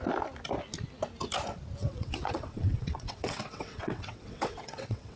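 Short-handled hoes striking and scraping dry, stony soil while a field bund is dug by hand: irregular crunching strokes from several diggers at once.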